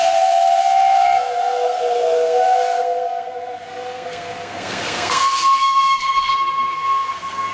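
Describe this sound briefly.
Peppercorn A1 Pacific steam locomotive 60163 Tornado hissing loudly as it vents steam.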